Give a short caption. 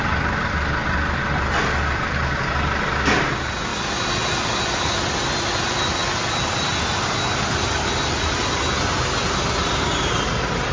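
Isuzu Traga truck's diesel engine idling with its newly fitted Denso air-conditioning compressor running.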